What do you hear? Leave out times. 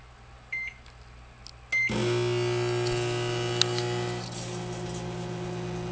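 Microwave oven.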